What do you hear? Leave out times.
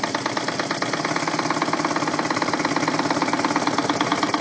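Jensen Model 35 toy steam engine running steadily, its cylinder chuffing in a rapid, even beat.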